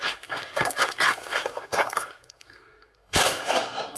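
Quick footsteps on gravel for about two seconds, then a brief pause and a single handgun shot near the end, with a short echo after it.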